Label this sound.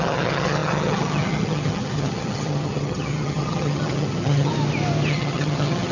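engine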